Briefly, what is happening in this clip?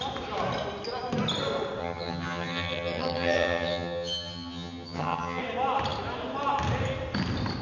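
Basketball game sounds in a reverberant gym: voices of spectators and players calling out over a basketball being dribbled on the hardwood court.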